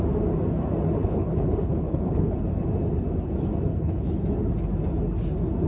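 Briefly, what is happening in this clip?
Steady running noise inside a KTM Class 83 Hyundai Precision electric multiple unit under way: low wheel-and-track rumble with a droning hum from the running gear.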